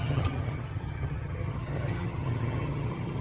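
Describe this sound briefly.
Off-road vehicle's engine running steadily at low revs as it crawls through rough ground.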